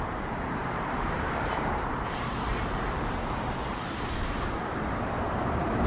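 Steady road traffic noise from cars passing on a busy city street, with a stretch of louder tyre hiss in the middle. Near the end a low rumble grows as a bus draws up alongside.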